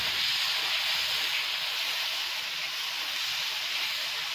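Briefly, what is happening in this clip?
Raw chicken mince sizzling loudly in hot ghee with onions in a large iron karahi, its water cooking off as it fries.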